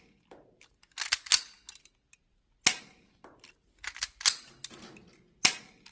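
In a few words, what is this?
airsoft pistol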